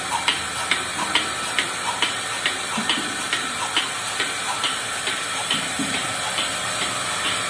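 Milking machine pulsator ticking steadily, a little over two clicks a second, over a steady hiss from the vacuum line while a cow is being milked.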